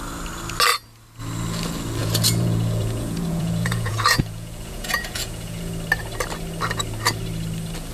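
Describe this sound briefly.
Metal clinks and taps of a simmer ring being handled with a fork and set onto a brass spirit burner.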